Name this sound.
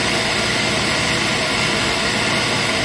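blender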